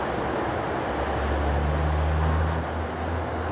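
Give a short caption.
Toden Arakawa streetcar running on its rails, a loud rumbling of wheels on track.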